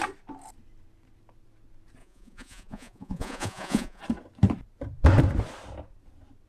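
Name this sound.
tape dispenser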